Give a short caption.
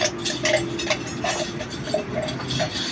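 A hand tool cutting into a thin tinplate sardine can.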